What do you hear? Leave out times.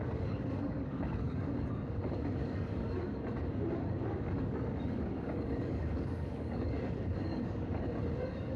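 Double-stack intermodal container cars of a long freight train rolling past at close range: steel wheels running on the rails, with a steady, even noise and no let-up.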